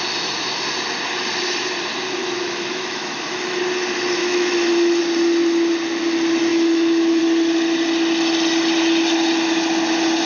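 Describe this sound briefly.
Boeing 787-8 jet engines at taxi power: a steady whine over a broad rush.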